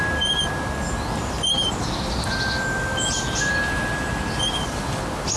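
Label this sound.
swing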